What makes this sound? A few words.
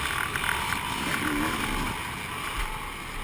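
motocross bike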